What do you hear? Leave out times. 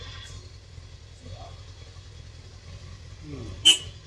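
Kawasaki ZZR400's inline-four engine heard at its exhaust muffler.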